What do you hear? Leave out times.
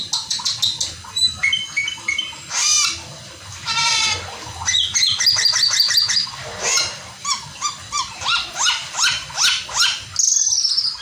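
An Asian glossy starling (cucak keling) singing without pause.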